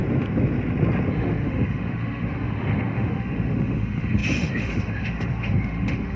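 Hydraulic excavator's diesel engine running steadily under load as the machine swings and digs, with a few short clicks about four seconds in.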